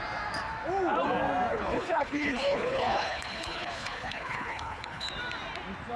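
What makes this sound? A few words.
crowd voices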